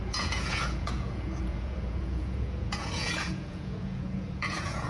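Metal spatula scraping and clinking against a stainless steel pan while stirring fried rice, in three separate scrapes with a few sharp clinks.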